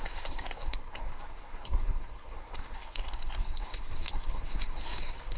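Handling noise as a phone camera is moved around: irregular small clicks and rustling over a low rumble, with low thumps about one and a half seconds in and again about three seconds in.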